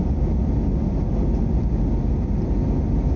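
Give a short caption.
Jet airliner cabin noise during the climb after takeoff: a steady, low engine and airflow roar through the fuselage, with a faint steady tone riding on it.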